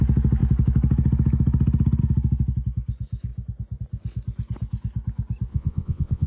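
Royal Enfield single-cylinder motorcycle running at low speed, its exhaust a steady, rapid thump. The beat softens about two and a half seconds in, then builds again.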